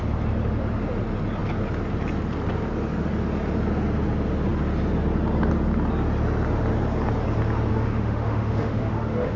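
Steady low engine drone made of several even hums, with people talking nearby over it.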